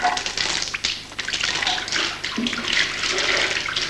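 Molten wax poured from a pot down a hanging candle wick: a steady pouring, splashing trickle of liquid.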